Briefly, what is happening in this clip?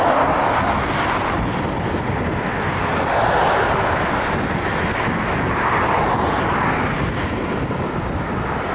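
Boeing 737-800's CFM56-7B turbofan engines spooling up to takeoff thrust for the takeoff roll, heard from behind the aircraft.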